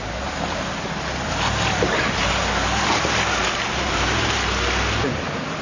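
Land Rover four-wheel drive's engine pulling under load as it drives through a creek crossing, with water rushing and splashing around the vehicle. The splashing is loudest through the middle and drops off sharply near the end.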